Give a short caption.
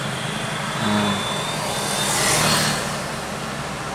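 Road traffic with a TATA LPT tipper truck's diesel engine running steadily as it drives up close.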